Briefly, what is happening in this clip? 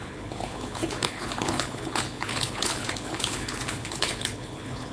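Irregular clicks and crinkles of a plastic bag being handled as icing sugar is shaken out of it into a steel bowl of crumbly roasted-flour mixture.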